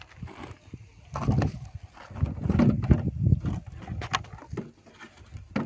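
Irregular rustling and knocking as a woven plastic sack, a plastic bottle and tools are handled and set down on dry ground, with a few sharp clicks.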